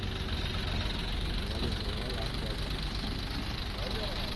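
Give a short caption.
John Deere 5050 E tractor's three-cylinder diesel engine running steadily, working a front dozer blade to level soil.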